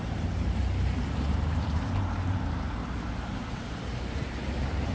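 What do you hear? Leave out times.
Cars passing on a wet city street in steady rain.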